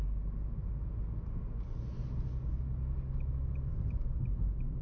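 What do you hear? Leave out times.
Steady road and tyre noise with a low engine drone heard inside a car's cabin while driving at highway speed.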